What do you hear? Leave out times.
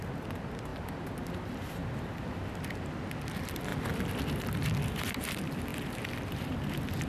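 Green rose chafer chewing on banana, close up: faint, soft, irregular clicks and crackles from its mouthparts working the fruit.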